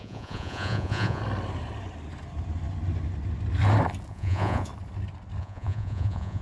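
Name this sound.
truck engine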